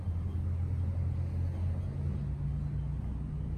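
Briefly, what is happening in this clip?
Low, steady rumble of a motor vehicle running close by, its pitch shifting up and down now and then.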